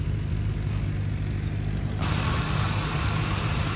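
Rotors of a DJI Agras T40 agricultural drone humming steadily in flight, with a wider hiss joining about two seconds in.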